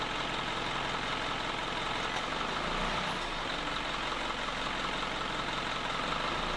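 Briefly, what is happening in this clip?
Isuzu NQR's 5.2-litre 4HK1 diesel engine idling steadily at about 850 rpm, as a DPF regeneration is being started.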